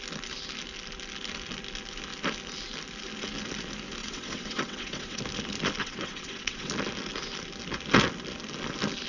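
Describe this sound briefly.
Oxy-acetylene torch flame hissing steadily as it fusion-welds steel sheet with a steel filler rod, with irregular crackling and popping as the molten steel throws sparks.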